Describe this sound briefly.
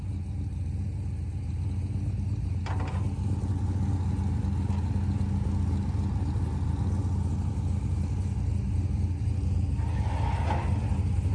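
Turbocharged LS V8 race truck engine idling steadily.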